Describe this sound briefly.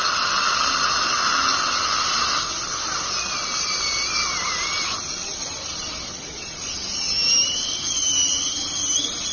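Ultrasonic dental scaler running against a tooth with its water spray hissing, knocking tartar off at the gumline.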